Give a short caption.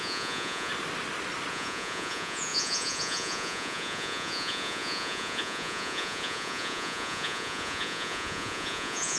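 River water rushing steadily, with forest birds singing over it: many short high chirps throughout and a few quick trilled phrases.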